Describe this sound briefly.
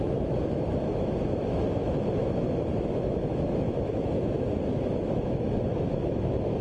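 Steady drone of a flex-wing ultralight trike's engine and pusher propeller in cruising flight, mixed with wind rushing over the microphone, unchanging throughout.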